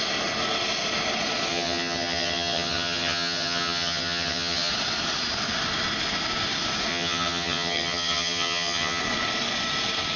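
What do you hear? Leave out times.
Airbus A320neo's CFM LEAP-1A turbofan engines running at taxi power: a steady jet whine with several held tones over a broad rush.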